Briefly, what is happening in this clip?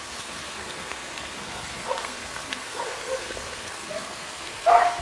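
A dog barking faintly in short bursts of two to four barks, several times, over a steady hiss of light rain.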